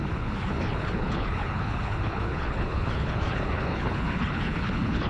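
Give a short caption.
Riding a scooter in heavy rain: a loud, steady rumble of wind and road noise on the microphone, with a hiss of rain and scattered sharp ticks.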